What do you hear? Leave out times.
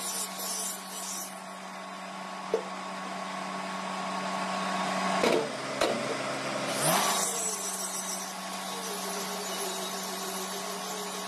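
Angle grinder running against the edge of a thick steel plate, grinding a bevel.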